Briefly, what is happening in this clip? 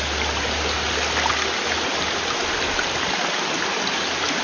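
Small mountain stream running over rocks, a steady rush of water.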